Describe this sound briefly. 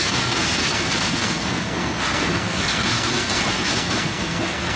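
Freight train of covered hopper cars rolling past close by: a steady rumble with the clickety-clack of wheels over rail joints.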